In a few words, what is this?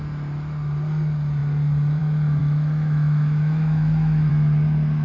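SUV engine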